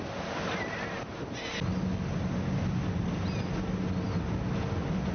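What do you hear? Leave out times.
Wind buffeting the microphone over the rush of churning boat wake.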